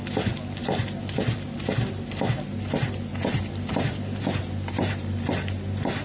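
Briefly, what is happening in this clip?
Kitchen knife slicing through soft folded food and knocking on a cutting board. A few scattered cuts come first.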